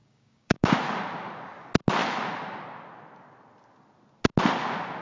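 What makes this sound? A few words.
rifle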